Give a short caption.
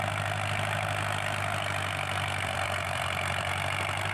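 Ford 6640 tractor's diesel engine working hard under load, pushing soil with its front blade, with a loud, harsh exhaust note.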